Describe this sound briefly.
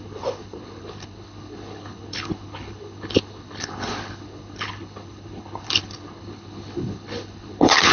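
Close-miked eating sounds of egg biryani eaten by hand: chewing, biting and many short wet clicks and smacks.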